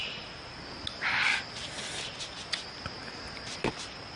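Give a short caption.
Close-up eating sounds of a peeled fruit being bitten and chewed: many sharp lip smacks and chewing clicks, with a few longer wet sucking or slurping sounds, over a steady high-pitched insect drone.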